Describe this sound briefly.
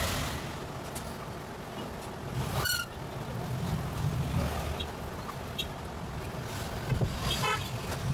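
A steady low background rumble.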